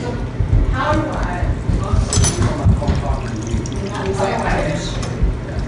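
Meat juices pouring and dripping off a plate into a small saucepan, with a sharp click about halfway through.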